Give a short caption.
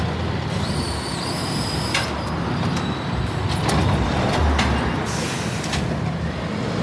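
Freightliner M2 106 garbage truck with a Heil Rapid Rail automated side loader on its collection route: the diesel engine runs steadily, with air brake hisses and several sharp clanks.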